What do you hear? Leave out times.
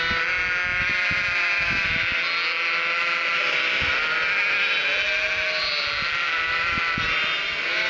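A flock of Cotswold ewes and their young lambs bleating continuously, many deep and high calls overlapping. The flock is calling because it expects the farmer to bring food.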